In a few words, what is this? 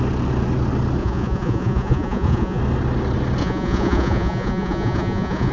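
truck engine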